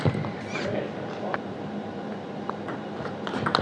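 Table tennis rally: the celluloid ball clicks off the rubber-faced bats and the table top in a string of short, sharp taps at uneven intervals.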